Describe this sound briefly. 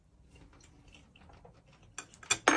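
Close-up eating sounds: a fork and knife tapping and scraping on a ceramic plate, with chewing in between. A few sharp clicks stand out.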